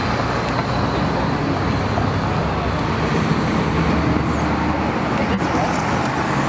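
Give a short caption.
Steady road traffic noise from passing vehicles, with indistinct voices mixed in.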